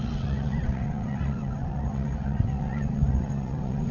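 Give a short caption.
A flock of geese honking, many overlapping calls without pause, over a steady low hum.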